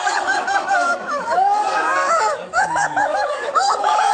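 People laughing and giggling, a quick run of chuckles that carries on without a break.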